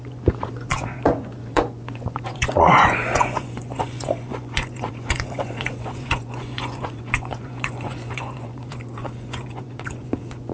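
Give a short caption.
Close-miked chewing of white whelk meat: many small wet clicking and smacking mouth sounds.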